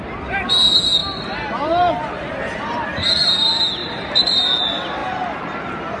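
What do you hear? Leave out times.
Arena crowd talking and shouting, cut by short high-pitched whistle blasts.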